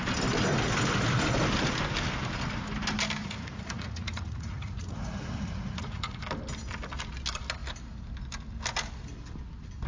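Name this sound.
roll-up door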